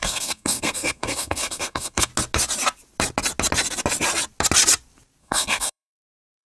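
A pen writing on paper: a quick series of scratchy handwriting strokes with short gaps, then it stops abruptly.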